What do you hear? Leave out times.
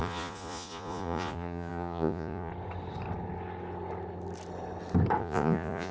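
Stick (arc) welding aluminium.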